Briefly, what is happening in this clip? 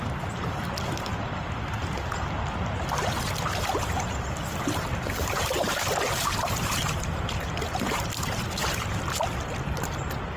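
River water running steadily.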